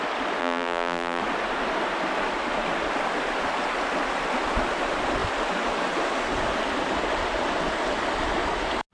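Shallow rocky brook running over stones: a steady rush of water. It cuts off abruptly near the end, leaving a much quieter outdoor background.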